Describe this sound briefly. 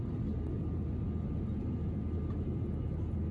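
Jet airliner cabin noise while rolling on the runway: a steady, loud, deep rumble of engines and wheels with a constant low hum.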